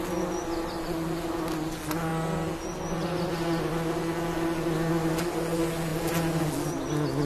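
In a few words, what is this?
bees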